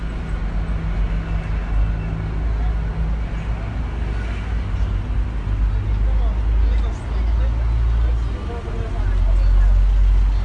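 Roadside noise recorded on a phone: a heavy low rumble from vehicles, with people's voices in the background. It cuts off abruptly near the end.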